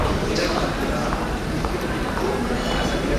cologne - bonn, airport, eingangshalle, abflug - cologne - bonn, airport, eingangshalle, abflug
soundmap: köln/ nrw
atmo im eingangsbereich abflug des koeln - bonner flughafens, morgens - durchsagen, schritte, rollende koffer, mobilfunkfrequenzen und gespräche
project: social ambiences/ listen to the people - in & outdoor nearfield recordings - listen to the people
5 June 2008